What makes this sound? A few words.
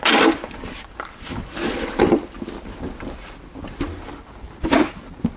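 snow shovel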